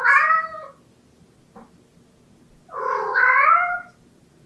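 A Scottish Fold–Himalayan cat meowing twice, two drawn-out plaintive calls about three seconds apart, the second a little longer. It is the cry she makes at a closed door, asking for it to be opened.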